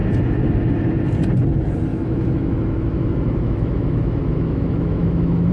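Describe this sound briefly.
Steady road and engine noise inside a Nissan car's cabin moving at highway speed, a low rumble with a faint hum.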